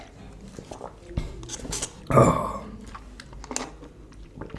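Mouth sounds of someone sipping a blended iced Frappuccino through a straw: small wet clicks and swallows, with one brief louder vocal sound about two and a half seconds in.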